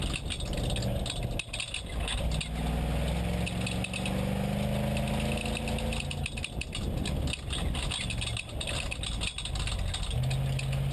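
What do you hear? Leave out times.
A Lexus LX570 race truck's 5.7-litre V8, heard inside the cab, runs hard, its note climbing again and again as it accelerates. Over it comes a constant clicking and rattling racket from the King shocks at the rear.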